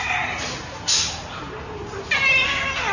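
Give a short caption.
Cat yowling in a mating encounter with a cat in heat: two drawn-out calls.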